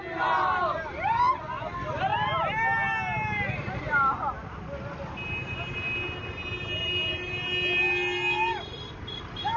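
Men shouting chants in rising-and-falling calls over the steady running of motorcycle engines. About five and a half seconds in, a vehicle horn sounds steadily for about three seconds.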